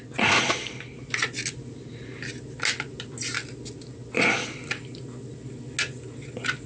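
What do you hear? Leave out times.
Clear acrylic panels of a clock kit enclosure being pressed and snapped into place by hand: irregular sharp plastic clicks and short scrapes.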